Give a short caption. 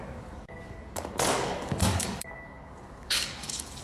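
Handling noise.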